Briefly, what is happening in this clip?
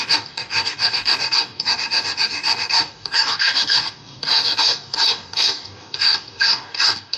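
Small flat steel file rasping across the point and barb of a steel fishing hook, with a metallic ring.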